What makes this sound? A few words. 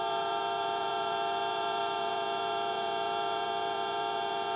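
departure bell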